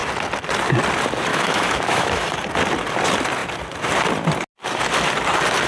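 Dry fallen leaves and twigs crackling and rustling as a gloved hand pushes through the leaf litter, with many small sharp clicks. The sound drops out briefly a little before the end.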